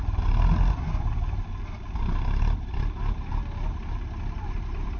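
Diesel tractor engine running, louder in the first second, then easing off with a brief rise about halfway through.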